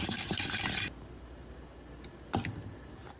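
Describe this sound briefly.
Whisk beating a wet batter of egg, sugar, milk and flour in a stainless steel bowl, with rapid wet slapping and metal clicks.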